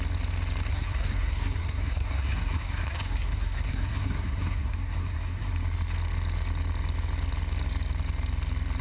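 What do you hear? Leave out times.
Harley-Davidson Road Glide Custom's V-twin engine running steadily at highway cruising speed, under heavy low wind rumble on the bike-mounted microphone.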